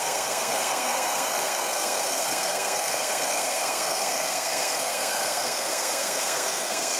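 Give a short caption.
Small electric hydraulic pump of a 1/14-scale RC tipper trailer running steadily, a continuous hum with a faint high whine, as the hydraulic ram raises the tipper body.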